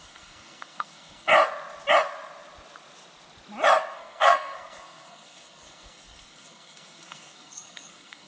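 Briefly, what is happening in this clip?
Beagle barking at a rabbit that has gone to ground in a hole.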